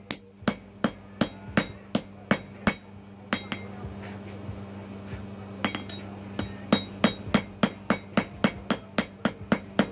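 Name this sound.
hammer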